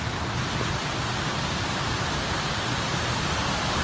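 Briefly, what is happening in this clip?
Creek water running steadily among boulders, an even rushing sound with a few faint ticks.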